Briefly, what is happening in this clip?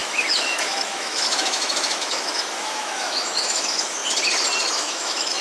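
Wild birds chirping and whistling, many short calls with a few gliding notes, over a steady high hiss of ambient forest sound.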